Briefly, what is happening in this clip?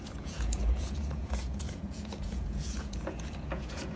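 Paper cable wrap rustling and crinkling with small scattered clicks as hands work a coiled cable out of it, over a low steady hum.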